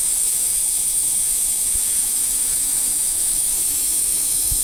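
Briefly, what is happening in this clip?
Steady high-pitched hiss of running factory machinery on a tube-processing line.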